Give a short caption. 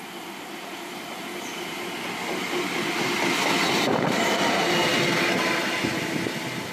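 Class 66 diesel-electric locomotive.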